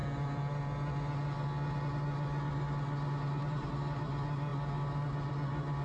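Mercury F1 race outboard, a V6 two-stroke, running flat out at a steady high pitch under an F1 tunnel-hull powerboat at racing speed, heard from the cockpit over the rush of wind and water.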